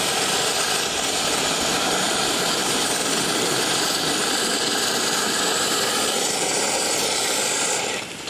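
A 7.5-inch-gauge 2-6-0 live steam locomotive, standing still, letting off steam in a loud, steady hiss that starts abruptly and cuts off sharply about a second before the end.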